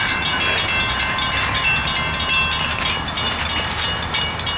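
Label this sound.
crossing bell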